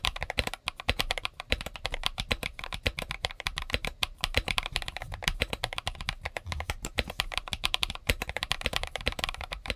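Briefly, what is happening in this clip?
Typing on a stock Mxrskey CK650 aluminium gasket-mount 65% mechanical keyboard with Leobog Ice Soul tactile switches and Feker CSA-profile PBT keycaps.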